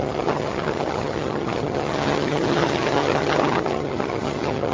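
Skis running and scraping over hard, tracked snow at speed, with wind buffeting the microphone: a continuous rushing noise that swells and eases.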